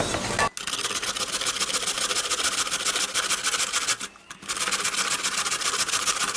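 Peeled raw potato being grated by hand on a stainless steel box grater: a fast, even run of scratchy rasping strokes that breaks off briefly a little past halfway and then resumes. A short knock comes at the start.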